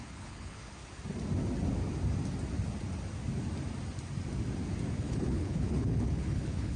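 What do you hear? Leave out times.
Summer thunderstorm: a loud, uneven low rumble that swells and fades several times.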